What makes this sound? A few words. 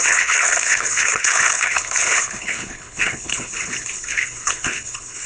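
chewing chips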